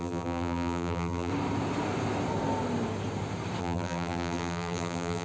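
Heavy diesel fuel tanker truck driving along a road: a steady engine rumble with tyre and road noise.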